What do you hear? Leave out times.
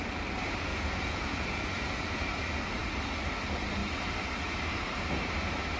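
Railway passenger coaches rolling slowly past on the track.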